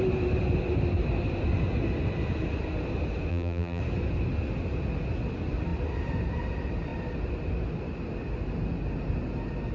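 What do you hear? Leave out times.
Subway train running in the tunnel.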